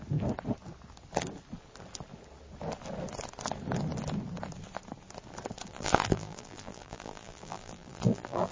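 Shaving cream foam squished and rubbed close to a binaural microphone: irregular crackles and small squelches, with one louder click about six seconds in.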